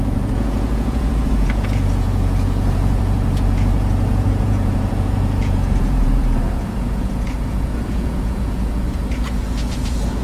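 Car driving on the highway: a steady low road-and-engine rumble heard from inside the cabin. The deepest rumble eases off about six and a half seconds in.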